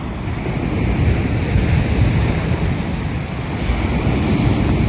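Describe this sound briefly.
Small waves washing onto the shore, with wind rumbling on the microphone.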